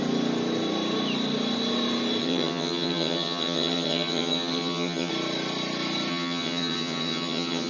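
Steady mechanical hum with a faint high whine running over it.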